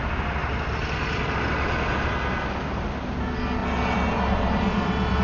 Viggiù VA, Italia - traffic jam
viggiu beautiful city